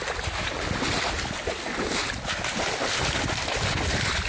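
Wind buffeting the microphone over repeated splashing, as a person and a dog wade through shallow flooded marsh water.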